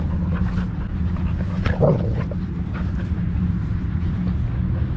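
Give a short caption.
A pit bull panting close to the action camera strapped to its harness while it moves, over a steady low rumble of movement and wind on the microphone.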